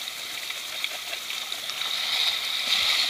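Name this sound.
water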